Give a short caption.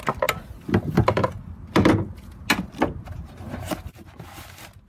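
Hand work on a BMW N54 ignition coil with the engine off: a screwdriver and the coil's plastic clips give scattered sharp clicks and knocks as the coil is pried loose.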